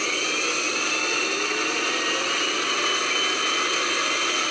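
Garbage truck engine running steadily, with a whine that rises in pitch during the first two seconds.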